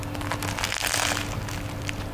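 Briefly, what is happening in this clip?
Crusty Vietnamese bread roll crackling as it is bitten into.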